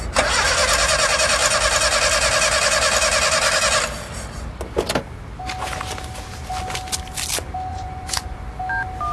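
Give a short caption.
Three long bursts of harsh, rapid rattling over a low rumble. After them comes a steady tone.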